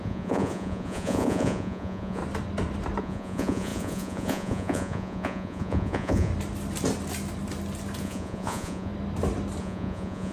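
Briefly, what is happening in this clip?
Cardboard whisky gift boxes being lifted out of a cardboard shipping carton and set down one after another on a wooden counter: scuffs and rustles of cardboard with irregular knocks.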